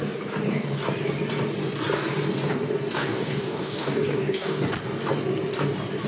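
Cow being hand-milked: streams of milk squirting from the teats into a bowl of milk in short strokes, about one or two a second. A steady low hum runs underneath.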